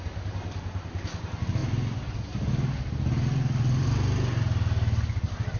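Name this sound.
motorcycle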